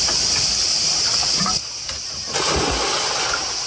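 A child jumping off a motorboat into the sea, with a splash a little past halfway, over a steady high hiss.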